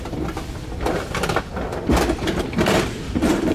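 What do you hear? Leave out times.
Rummaging by hand: small hard parts and containers being handled, with an uneven run of knocks, clicks and rustling.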